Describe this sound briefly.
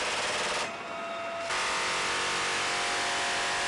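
Door-mounted GAU-21 .50 calibre machine gun firing from a UH-1Y helicopter's cabin, in several bursts: two short ones.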